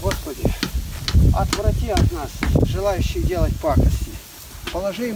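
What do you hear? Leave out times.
Rustling of dry grass under walking feet with wind buffeting the microphone.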